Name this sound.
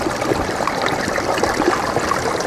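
ambient noise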